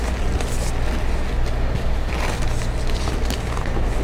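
Soft dyed gym chalk being crushed and crumbled by hand, a steady dry crunching and crackling with scattered sharper cracks as pieces break apart and powder falls.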